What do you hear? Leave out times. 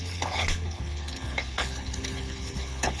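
A metal ladle stirring and scraping in a frying pan of sizzling garlic and onions, with irregular clinks against the pan.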